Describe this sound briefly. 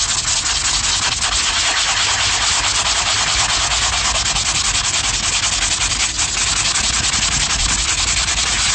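Hand sanding with a sanding pad over dried leather filler on a vinyl car seat, the filler softened with solvent: quick back-and-forth rubbing strokes.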